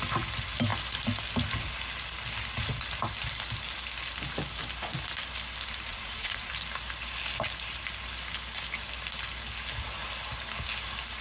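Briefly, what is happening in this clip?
Sliced potatoes and sausages sizzling as they fry in a frying pan, with a wooden spatula scraping and clicking against the pan as they are stirred.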